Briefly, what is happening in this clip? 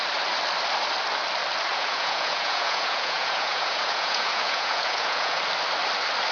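A stream flowing, a steady even rush of water.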